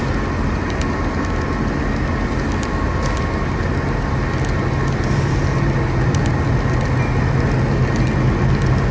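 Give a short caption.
HO scale model freight train running on the layout track: a steady low hum and rumble of the train rolling.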